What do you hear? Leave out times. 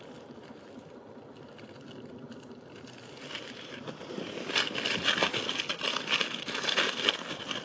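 Plastic ramen wrapper and seasoning packets crinkling and tearing open in irregular bursts.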